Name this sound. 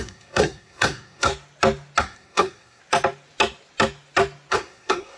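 hand tool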